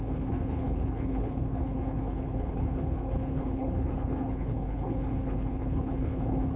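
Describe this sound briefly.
Scania L94UB bus with its engine running and a steady hum.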